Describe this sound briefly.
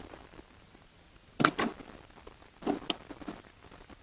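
Close-miked eating sounds of a person chewing fried fish.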